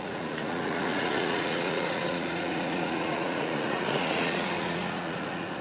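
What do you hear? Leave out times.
A small motor vehicle approaches and passes on a wet road.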